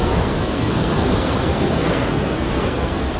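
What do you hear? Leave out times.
Sea surf breaking and washing on a rocky shore, with wind buffeting the microphone.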